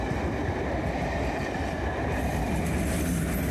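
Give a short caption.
Diesel-hauled passenger train passing close by at speed.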